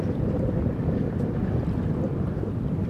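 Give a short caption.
Wind buffeting the microphone: a low, rumbling noise throughout.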